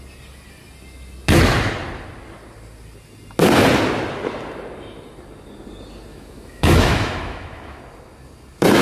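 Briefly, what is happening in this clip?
A 3-inch, 9-shot consumer fireworks cake firing.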